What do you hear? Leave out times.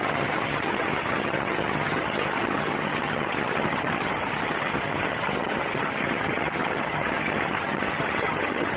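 Steady rain falling on a wet asphalt lane, roofs and plants, a dense hiss with scattered sharp ticks of drops.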